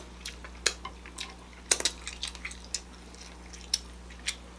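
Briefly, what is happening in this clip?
Close-miked sounds of someone eating king crab legs.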